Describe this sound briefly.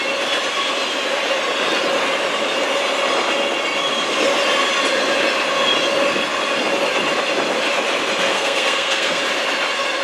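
Cars of a long intermodal freight train rolling past at close range: a steady rumble of steel wheels on rail with occasional clacks, and a steady high-pitched wheel squeal running through it.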